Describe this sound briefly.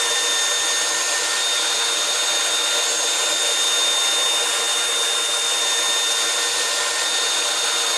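CNC router spindle running at a steady high-pitched whine while its bit cuts along the edge of a wooden pistol-grip blank, with a hiss of cutting underneath.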